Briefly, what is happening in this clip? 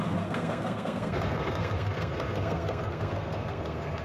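Tractor-mounted ARPAL wood chipper running, with the tractor engine, as branches are fed in and cut.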